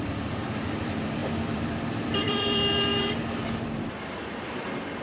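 A vehicle horn sounds once for about a second, heard from inside a moving bus over the steady hum of its engine and the road noise. The engine hum drops away about two-thirds of the way in.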